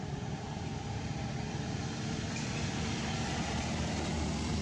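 A motor vehicle engine running steadily with a low hum under a wash of noise, growing a little louder from about two seconds in.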